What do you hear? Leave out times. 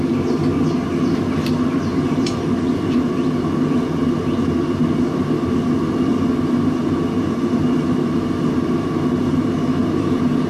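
Hammer driving a hot-cut slitting chisel through red-hot bar stock on the anvil to slit a hole.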